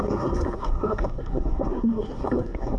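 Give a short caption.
River water heard through a submerged camera: a muffled rushing and gurgling with a steady low hum and scattered small clicks.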